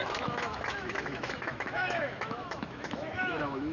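Young footballers shouting and cheering a goal on an outdoor pitch: drawn-out yells that rise and fall in pitch, a few times, over scattered sharp hand claps.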